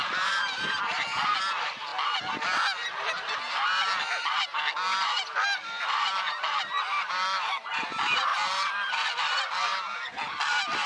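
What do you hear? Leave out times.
A flock of domestic geese honking, many calls overlapping without a break.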